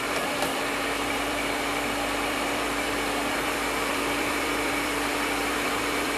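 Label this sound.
vacuum cleaner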